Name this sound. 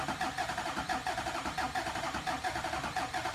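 starter motor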